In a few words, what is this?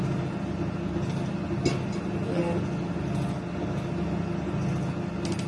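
microwave oven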